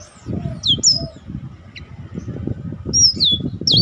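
Black-throated canary (blackthroat) singing: sharp, high whistled notes that sweep down in pitch, a pair about a second in and a quick run of three near the end, over low background noise.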